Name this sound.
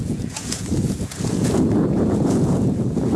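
wind noise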